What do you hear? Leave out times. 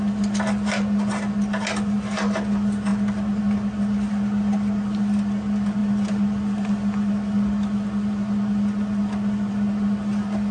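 Steady hum of a MIG welder switched on and ready, with a few scattered sharp clicks as the gun is handled at the joint.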